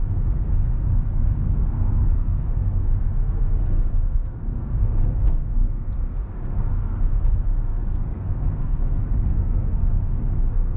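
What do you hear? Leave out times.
Car driving at around 25 mph, heard from inside the cabin: a steady low rumble of engine and tyres on the road.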